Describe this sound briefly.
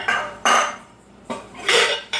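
Metal mixing bowls and pans clanking and clattering against each other in an irregular series of knocks, as a cupboard is rummaged for a bigger bowl.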